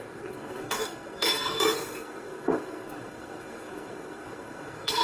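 Metal ladle clinking and scraping against a stainless steel pot as thick cream is scooped out: a few short clinks about a second or two in, then a quick cluster near the end.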